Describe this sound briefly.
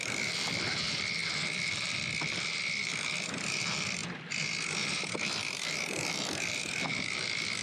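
A big-game lever-drag fishing reel being cranked steadily, winding in line on a hooked striped marlin that is coming in fast. A steady high whine runs through it and breaks off briefly a few times, over a boat's engine and a rushing noise.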